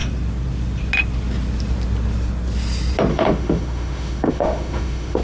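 A few faint, separate clinks and knocks of glasses being handled on a wooden counter, spaced irregularly, with a small cluster of taps a little past the middle.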